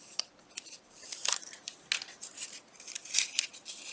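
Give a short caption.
Playing cards being handled and worked by hand on a cutting mat: scattered light clicks and rustles.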